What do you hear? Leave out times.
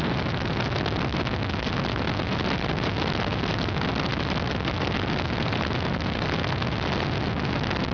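Helicopter in flight heard on board: steady, loud engine and rotor noise.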